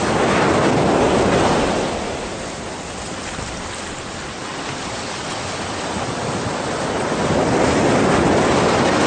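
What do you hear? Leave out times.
Ocean surf.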